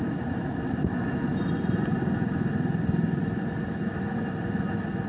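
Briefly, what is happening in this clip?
A steady, unchanging mechanical hum like an idling engine, with several fixed tones over a low rumble.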